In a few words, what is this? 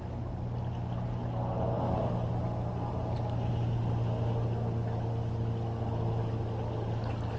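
boat engine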